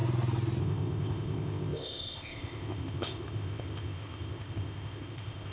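A motor engine running steadily with a low hum that drops off somewhat about one and a half seconds in. A faint click and two short, high falling chirps sit over it.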